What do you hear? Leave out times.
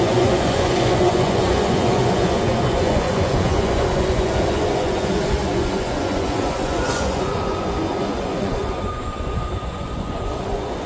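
Wengernalpbahn rack-railway train running, a steady rumble and rattle of the moving train.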